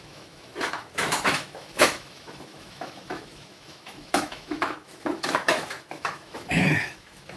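Irregular sharp clicks and knocks, about a dozen, some in quick clusters, with a short scraping noise about six and a half seconds in.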